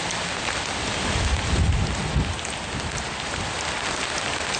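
Steady rain, with sharp ticks of drops landing close to the microphone. A low rumble rises about one and a half seconds in and fades a second or so later, the loudest part.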